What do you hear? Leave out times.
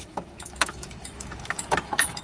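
Car driving slowly over a rough dirt track, heard from inside the cabin: a low engine hum that rises and falls.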